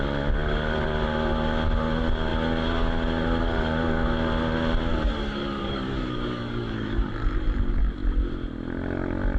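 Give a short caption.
Pit bike engine revving hard under way, heard close up from the bike itself.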